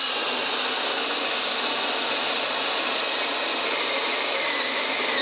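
Black & Decker Firestorm 18-volt cordless drill boring a 16 mm spade bit into a timber board. It starts abruptly, falters for a moment just after starting, then runs steadily under load, its pitch sagging slightly later on.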